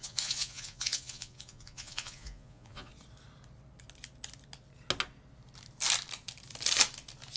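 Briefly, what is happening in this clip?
Foil wrapper of a Panini Select basketball card pack crinkling and tearing in the hands as it is handled and slit open with a box cutter. It gives irregular crackles.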